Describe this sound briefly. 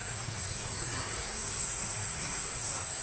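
Insects, of the cricket kind, buzzing in one steady, high, even tone, faint, over a low background rumble.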